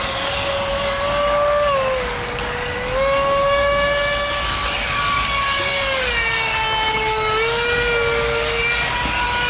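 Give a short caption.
Radio-controlled model warplane flying overhead: a steady motor whine whose pitch slides up and down as it passes and turns.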